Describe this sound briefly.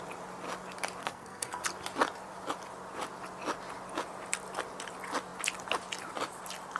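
A person chewing crisp fresh salad vegetables close to the microphone: an irregular string of sharp, wet crunches.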